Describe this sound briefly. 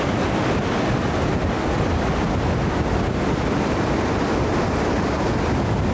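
Whitewater rapids of the Deschutes River at Dillon Falls, rushing loud and steady without letup.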